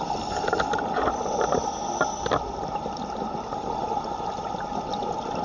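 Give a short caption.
Underwater ambience in a strong current, heard through a camera housing: a steady rush of water.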